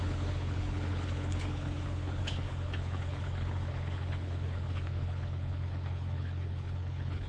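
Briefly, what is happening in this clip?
Kubota KX040-4 mini excavator's diesel engine running steadily as the machine tracks across loose dirt and digs with its bucket.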